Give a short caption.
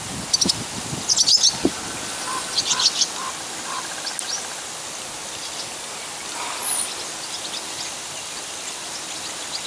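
Birds chirping and calling, with short high chirps and one falling whistle, over faint outdoor background.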